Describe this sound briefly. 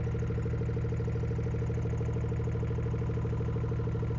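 Hino truck's diesel engine idling steadily, with its air brake compressor running. A brake air line is blocked by ice, so the air is forced back out instead of building pressure.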